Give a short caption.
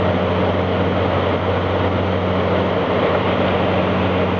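Saab 340's twin General Electric CT7 turboprop engines and propellers heard in the cockpit on final approach.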